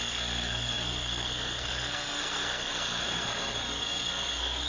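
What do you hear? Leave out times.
Align T-Rex 700 RC helicopter in flight, heard from a camera on board: a steady high whine from the drive with a low rotor drone beneath.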